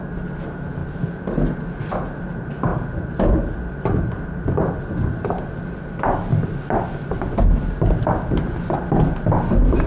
berlin, zionskirche - berlin, zionskirche, tower
zionskirche, tower, a freezing guy up there colects 1 euro from everybody who climbs up here. hum from an e-plus mobile phone antenna station.